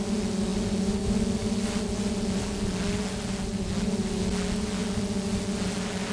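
DJI F550 hexacopter's six electric motors and propellers running steadily in flight, a steady multi-tone hum over a rush of air.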